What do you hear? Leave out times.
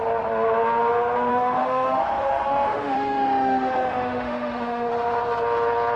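2020 Yamaha R6's 599 cc inline-four running at high revs under way.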